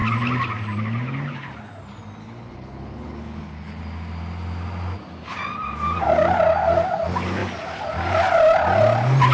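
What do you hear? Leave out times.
Race truck's diesel engine revving hard again and again, each rev rising and falling in pitch, with tyres squealing and skidding as the truck drifts.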